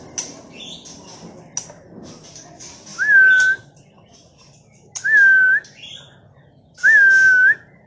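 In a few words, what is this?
whistle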